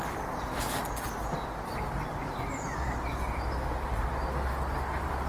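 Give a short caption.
Footsteps on a woodland dirt path, with a few faint, short, high bird chirps over a low steady rumble.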